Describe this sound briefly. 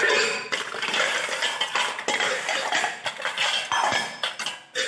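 Stainless steel bowls, plates and pots clattering and clinking against each other as washed utensils are stacked and turned upside down to drain.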